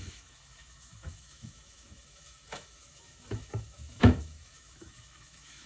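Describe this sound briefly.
Ground chicken kemma frying in a pan on the stove, a steady low sizzle. Several sharp knocks and clunks break in.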